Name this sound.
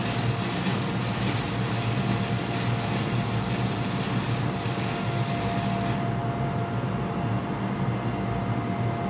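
welding arc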